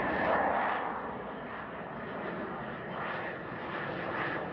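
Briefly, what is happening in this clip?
Jet noise of an F/A-18 Hornet fighter making a display pass.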